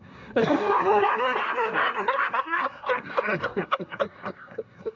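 A man laughing hard in quick repeated bursts, tapering off into quieter, sparser chuckles in the second half.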